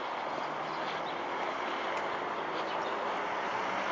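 Street traffic noise: a steady hiss of vehicles on the road with a faint low hum, slowly growing louder.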